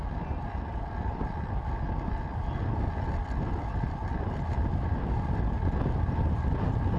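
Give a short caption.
Wind and road noise on the microphone of a camera mounted on a moving road bike: a loud, steady low rumble.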